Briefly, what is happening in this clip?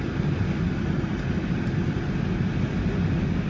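Steady low rumble of a moving car's engine and tyres, heard from inside the cabin.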